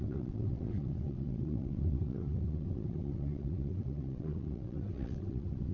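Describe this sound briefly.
Steady low rumble with no speech, its energy deep in the bass.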